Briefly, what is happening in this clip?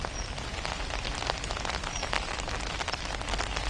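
Steady rain falling, with many sharp individual drops hitting close by.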